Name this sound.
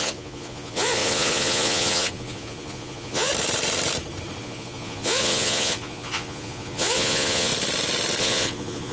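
power tool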